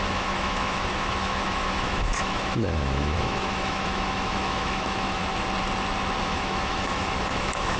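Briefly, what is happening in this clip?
Steady low room hum.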